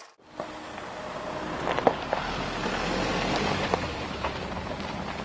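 A minivan driving past on a dirt-and-gravel lane: its tyres crunch and pop on small stones over a low engine rumble. The sound grows louder as the van passes, then eases slightly as it pulls away.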